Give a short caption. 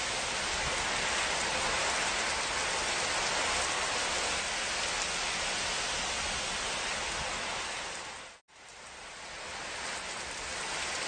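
Steady rain, an even hiss of rainfall.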